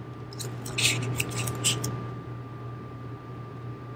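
Washi tape being pulled off its roll and snipped with scissors: a few short crackling rustles and snips, about one to two seconds in, then quiet.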